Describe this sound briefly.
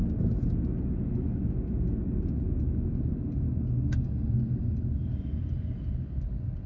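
A car driving along a road.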